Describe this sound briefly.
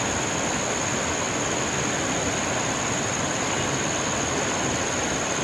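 Steady rushing of river water, an even, unbroken noise, with a thin, constant high tone above it.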